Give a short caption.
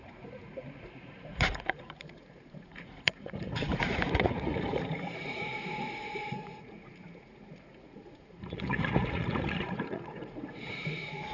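Scuba diver breathing through a regulator underwater, heard through a camera housing.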